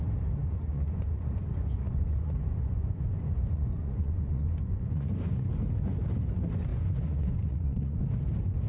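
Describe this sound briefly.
Steady low rumble of road and engine noise inside a moving car's cabin, holding level without any sharp events.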